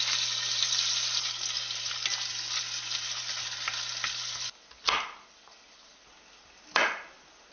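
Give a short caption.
Food sizzling and frying in a pan as it is stirred.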